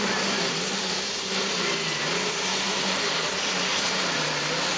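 Engine of a 6,000-lb super stock pulling tractor working under full load as it drags the weight sled. The engine note is steady, wavering slightly in pitch, under a heavy noisy rush.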